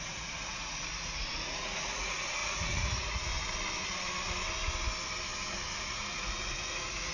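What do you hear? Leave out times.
Small quadcopter camera drone (S11) in flight on return-to-home.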